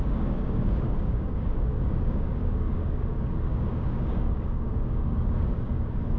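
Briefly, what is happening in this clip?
Porsche Boxster engine running steadily at cruising speed, with tyre and road noise, heard from inside the cabin.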